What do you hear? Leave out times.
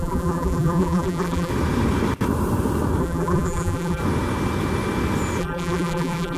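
Steady low background rumble, like wind or distant traffic.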